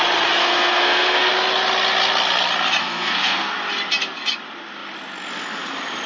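Tractor diesel engine running hard under heavy throttle, loud, with a dense rushing noise over it. A few sharp clicks come about two and a half to four seconds in, and after that the engine settles to a lower, steadier level.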